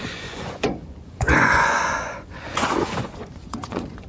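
A long breathy exhale, then a few light clicks and rustles as a battery charger cable and clamp are handled.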